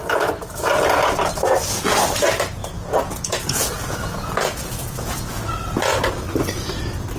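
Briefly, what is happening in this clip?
Irregular scuffing, rustling and a few sharp knocks as a person gets down on a concrete floor and slides under a car, with the camera handled along the way.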